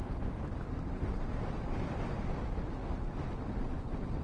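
Wind buffeting the microphone of a moving motorcycle: a loud, steady low rumble.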